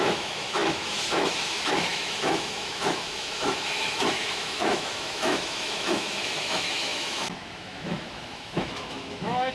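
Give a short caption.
Steam locomotive 78018, a BR Standard Class 2MT, hissing steam as it draws in.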